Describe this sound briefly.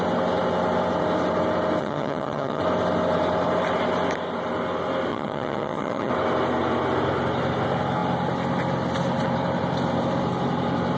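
John Deere 6420 tractor's diesel engine running steadily under load while pulling a rotary hay rake, heard from inside the cab.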